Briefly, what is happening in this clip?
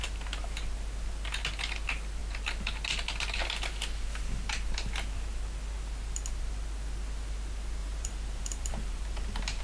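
Computer keyboard typing in several quick bursts, with single clicks in between, faint over a steady low hum.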